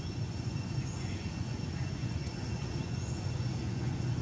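Steady outdoor background noise: a low rumble with a thin, steady high-pitched whine above it and a few faint short chirps.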